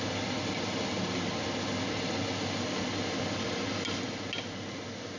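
Pot of molokhia (saluyot) stew with chicken simmering with a steady hiss. Two sharp clicks come about three and a half seconds in.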